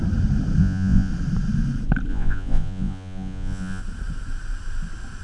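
Scuba diver's breathing through a regulator underwater: a muffled, uneven low rumble of exhaled bubbles through the camera housing, with a few short clicks about two seconds in.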